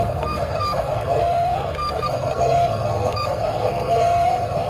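Remote-control toy excavator's small electric gear motors whirring as the arm and bucket move, a steady whine that rises in pitch three times.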